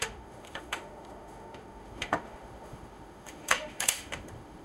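A string of sharp clicks and knocks from handling a BSA Mark IV Super Meteor break-barrel air rifle and a pellet tin. The loudest cluster comes past the middle, as the rifle's barrel is broken open to cock it for loading.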